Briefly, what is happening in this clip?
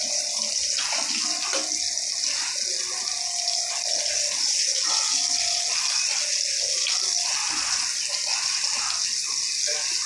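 Food sizzling in a frying pan, a steady high hiss that runs on without a break.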